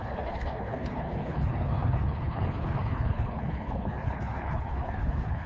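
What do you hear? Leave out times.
Wind buffeting the microphone: a steady, deep rumble with a few faint ticks.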